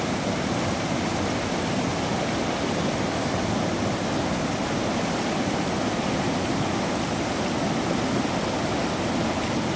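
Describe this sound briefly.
Pyrenean mountain river in spate with snowmelt, rushing steadily over rapids and rocks.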